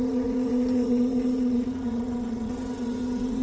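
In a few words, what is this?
trolling motor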